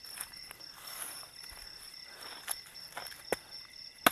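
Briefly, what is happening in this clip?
Tent pegs being hammered into the ground.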